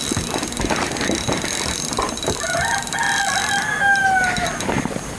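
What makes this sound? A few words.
rooster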